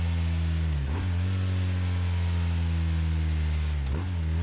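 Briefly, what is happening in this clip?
BMW R 1250 R's boxer twin on its standard silencer, idling and revved repeatedly.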